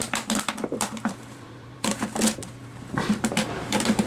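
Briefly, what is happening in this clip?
Empty plastic water bottles crackling, clicking and knocking as a ferret pushes and plays with them.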